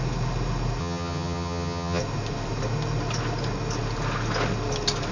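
Inside the cabin of an FJ Cruiser crawling over a rocky trail: a steady low engine drone with scattered small clicks and rattles from the interior.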